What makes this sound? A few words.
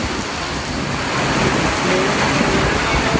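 rain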